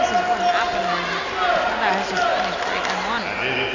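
A voice speaking over a steady murmur of an indoor arena crowd.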